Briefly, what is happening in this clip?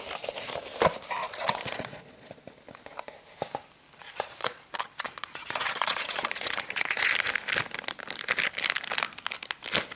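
Cardboard box and plastic packaging being handled by hand: irregular crinkling, rustling and small clicks and scrapes as the box is opened and its contents unpacked.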